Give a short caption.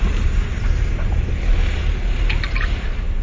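Steady low rumble of a moving vehicle, its road and wind noise, heard from on board.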